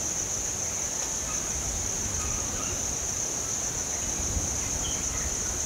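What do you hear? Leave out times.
Insects droning in the forest in one steady high-pitched note, faint, with a few scattered faint ticks and snaps.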